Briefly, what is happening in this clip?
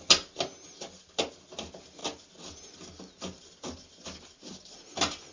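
Phillips screwdriver turning a screw into the sheet-metal housing of a bathroom exhaust fan.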